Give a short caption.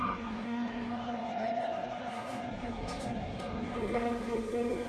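Kone elevator car descending: a steady two-tone hum from the car's drive and ventilation fan, with about five short single beeps spread out as it passes floors, and a few faint clicks.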